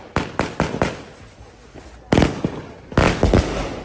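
Consumer firework cakes firing shots that burst overhead in a string of sharp bangs: a quick run of four or five in the first second, a short lull, then a loud bang about two seconds in and another cluster of bangs a second later.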